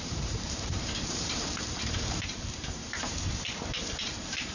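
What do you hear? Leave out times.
Steak sizzling lightly on a hot flat-top griddle as its fat starts to render.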